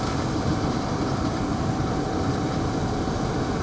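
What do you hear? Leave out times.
Uganda Airlines CRJ900 regional jet running on the ground while parked.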